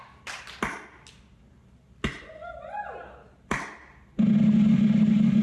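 Audience applause thinning out to a few scattered claps, with a voice calling out briefly in the middle. About four seconds in, a loud steady low hum starts abruptly.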